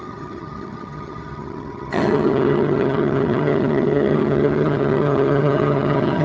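Gleason Model 14 Coniflex straight bevel gear generator starting its cycle. A low machine hum jumps suddenly louder about one and a half seconds in, and the machine then runs on with a steady mechanical hum made of several held tones.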